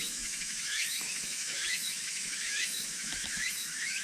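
Cicadas calling in a summer chorus: a steady high hiss, with a short rising chirp repeating almost twice a second.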